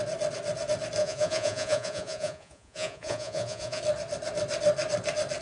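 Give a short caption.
Hand file rasping in quick, even strokes on a metal part held in a bench vise, opening up a misshapen screw hole so the screw will fit.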